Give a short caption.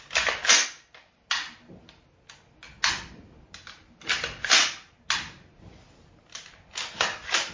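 AR-15-style rifle (DPMS A-15) charging handle being pulled back and let go again and again.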